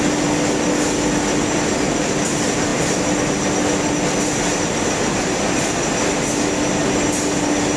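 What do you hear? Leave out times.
Full-servo adult diaper pull-up pant making machine running at high speed: a loud, steady mechanical din with a constant hum and a high steady tone, peppered with quick clicks.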